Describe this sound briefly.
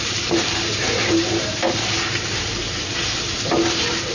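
Spiced slices of beef sizzling in a nonstick frying pan while a wooden spatula stirs them.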